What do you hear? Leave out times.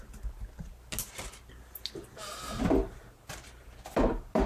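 Clicks and rattles of plates and paper being handled.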